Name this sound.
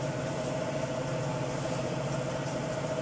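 food preparation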